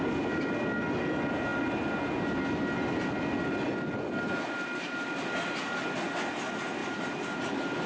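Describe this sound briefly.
Freight train of autorack cars rolling past at steady speed: a continuous rumble of wheels on the rails. Steady high ringing tones sit over it from the level-crossing bell.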